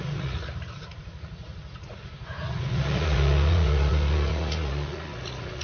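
A vehicle engine running with a low, pulsing hum. It swells louder about three seconds in and eases back a couple of seconds later.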